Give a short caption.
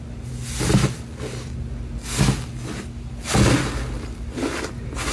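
Matcha-green iceberg slime crackling as fingers press and break its dried crust into flakes, a dense run of fine crisp crackles.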